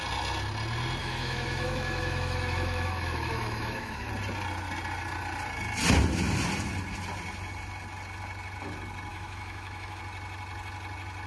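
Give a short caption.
Diesel engine of a JCB backhoe loader running steadily.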